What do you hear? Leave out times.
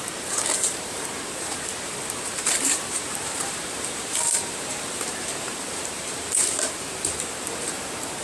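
Scattered faint clinks and taps of a plate and a steel pot as fried vadas are lifted and dropped one by one into curd.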